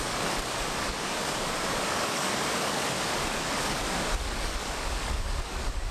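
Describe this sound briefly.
Whitewater rapids of a mountain river rushing through a rocky gorge, a steady, loud rush of water.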